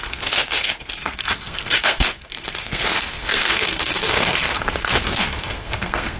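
Cellophane shrink-wrap being torn and peeled off a CD jewel case, crinkling and crackling, with a sharp click about two seconds in. It then crumples in the hand for a second or so before it dies down.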